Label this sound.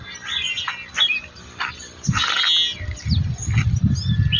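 rooster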